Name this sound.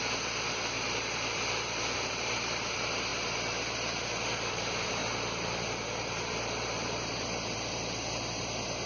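drilling rig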